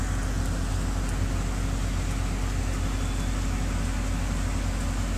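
A steady low machine hum with a fluttering rumble underneath, like an engine running, unchanged throughout.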